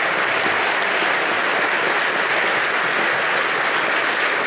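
Assembled legislators and guests applauding in a large chamber: dense, steady clapping at an even level throughout.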